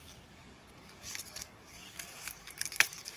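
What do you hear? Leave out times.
Apple-tree leaves and twigs rustling and crackling as a hand pulls through the branches picking apples.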